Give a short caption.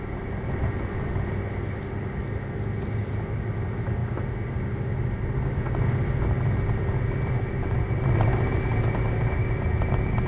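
Steady low mechanical rumble of a running motor, with a constant hum of several steady tones over it.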